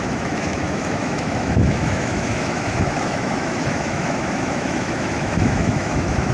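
Muddy floodwater rushing steadily down a concrete-lined channel. Wind buffets the microphone in a few low thumps, the strongest about one and a half seconds in and more near the end.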